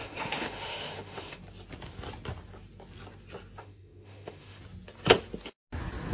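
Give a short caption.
Light scraping and rustling of a small cardboard box rubbing on carpet as a cat pushes into it and wears it.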